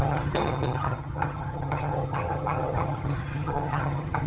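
A wooden spoon stirs thin orange syrup in a metal saucepan, knocking against the pan a few times, over a steady low hum.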